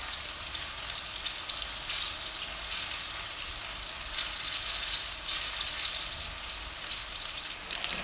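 Egg-and-cornstarch-coated chicken strips frying in a couple of centimetres of hot sunflower oil in a wok: a steady sizzle.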